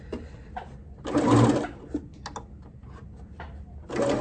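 Computerized sewing machine stitching fabric. It runs in a short burst about a second in, pauses, then starts stitching steadily near the end.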